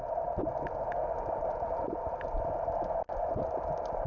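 Underwater sound picked up by a camera in a waterproof housing: a steady muffled hiss with scattered low thumps and faint clicks, and a brief cut about three seconds in.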